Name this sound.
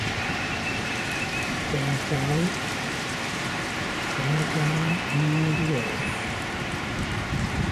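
outdoor ambience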